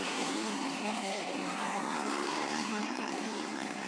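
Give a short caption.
Motocross motorcycle engines racing on a dirt track, several bikes revving up and down with wavering, rising and falling pitch.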